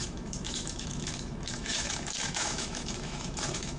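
Foil wrapper of a Bowman Draft baseball card pack crinkling in gloved hands, in irregular crackly rustles that are loudest about halfway through.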